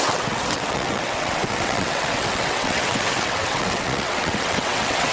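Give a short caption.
Wind buffeting the microphone over the rush of water, a steady noise with a restless low rumble and a couple of brief swells of hiss.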